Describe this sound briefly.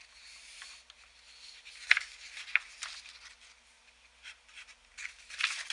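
Paper being handled on a metal clipboard as a written sheet is turned away to a blank one.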